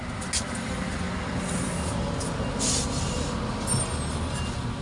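Steady low rumble of background road traffic, with a light knock about four seconds in as an old 10-inch speaker driver is set down on the table.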